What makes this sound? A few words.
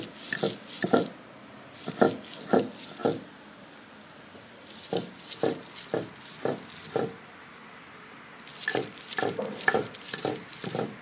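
grinding stone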